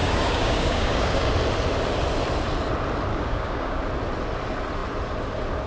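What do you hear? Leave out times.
Boeing 787-9's GEnx-1B turbofan engines at takeoff power, a steady jet rumble with spray hiss from the wet runway.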